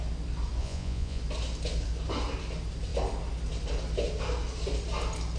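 Scattered footsteps and shuffles of a dog and a person moving on a rubber-matted floor, coming as irregular short bursts over a steady low hum.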